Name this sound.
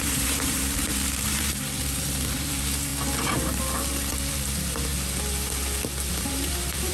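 frying pan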